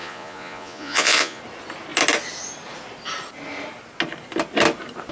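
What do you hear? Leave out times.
Sharp mechanical clicks from a knob and switch being worked on a vintage Philco tube tester.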